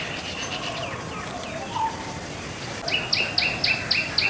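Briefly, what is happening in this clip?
Bronzed drongo calling.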